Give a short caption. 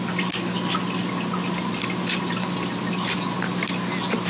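Scissors snipping through thin aluminium soda-can metal: faint, scattered sharp clicks and crunches.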